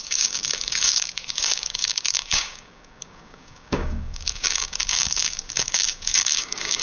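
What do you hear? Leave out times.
Thin plastic straw wrapper from a juice box crinkling and tearing close to the microphone.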